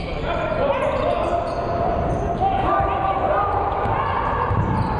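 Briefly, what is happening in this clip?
Gym sound during a basketball game: a basketball bouncing on the hardwood floor and players' and spectators' voices echoing in the hall.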